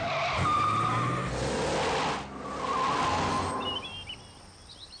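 A box van's tyres skidding and squealing in two long bursts. Birds chirp near the end.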